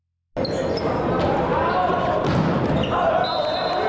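Men's volleyball rally in a large gym: the ball is struck several times, each hit a sharp smack echoing in the hall, with players calling out. The sound cuts in about half a second in.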